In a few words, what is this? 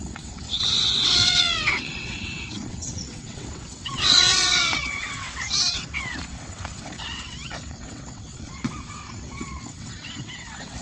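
kitten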